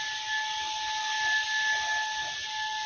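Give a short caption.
Electric paint spray gun running: a steady motor whine under a continuous hiss of air and paint from the nozzle.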